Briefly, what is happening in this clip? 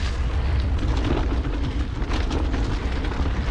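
Mountain bike ridden fast on a dirt forest trail: heavy wind noise buffeting the camera microphone, with tyres on dirt and frequent sharp clicks and rattles from the bike over rough ground.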